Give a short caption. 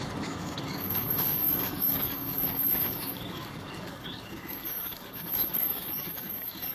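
Outdoor background noise picked up by a handheld camera on the move, with small handling clicks and rustles.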